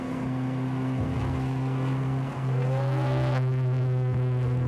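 Steady, loud engine drone inside a moving car's cabin while cruising. About two and a half seconds in there is a brief whine that rises and then falls.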